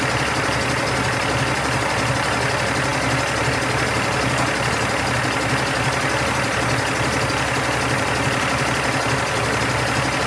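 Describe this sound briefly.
2006 Cummins ISX straight-six diesel engine idling steadily, with no change in speed.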